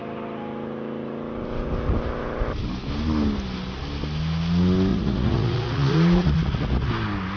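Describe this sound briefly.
Subaru Impreza WRX's flat-four engine accelerating hard.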